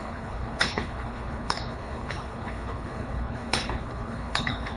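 Click-type torque wrench on the flywheel bolts, giving a sharp click each time a bolt reaches its set torque: about five clicks, unevenly spaced, confirming the bolts are at spec.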